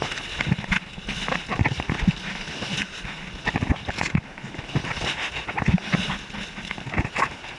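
Water splashing against an action camera held at the surface while a bodyboarder paddles out through shallow whitewater: irregular sharp splashes, a loud one every second or so, over a steady hiss of foam.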